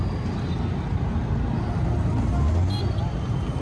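Honda scooter riding through city traffic: a steady low rumble of engine and road noise with wind on the microphone, and traffic around it.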